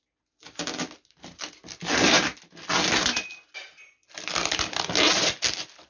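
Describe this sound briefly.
Plastic packing tape being ripped off a cardboard parcel box in a series of tearing pulls, with the cardboard flaps rustling and crinkling as the box is opened.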